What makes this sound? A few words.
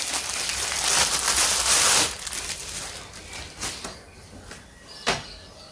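handling noise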